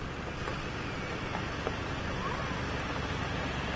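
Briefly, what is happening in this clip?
Steady low rumbling background noise with a hiss, and a few faint short high chirps.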